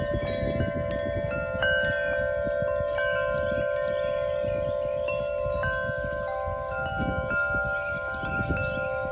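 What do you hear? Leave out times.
Wind chimes ringing: several overlapping, long-sustained tones.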